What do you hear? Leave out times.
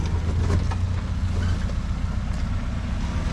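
Modified Suzuki 4x4's engine running at low revs as it crawls down rock ledges, a steady low drone, with a few short clicks and knocks.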